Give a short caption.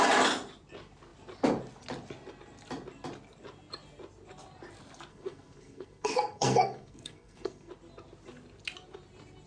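Close eating sounds: chewing and small clicks of clam shells and a spoon.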